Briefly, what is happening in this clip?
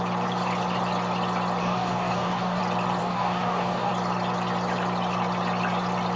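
Aquarium filters trickling and bubbling water, with a steady electrical hum from their pumps.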